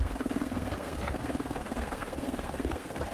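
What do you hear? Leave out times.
AS350 A-Star light helicopter landing close by: steady loud turbine and rotor noise with the fast, even beat of the main rotor blades as it settles onto the ground.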